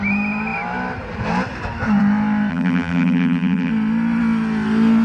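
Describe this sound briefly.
Rally car engine running hard at high revs on a gravel stage.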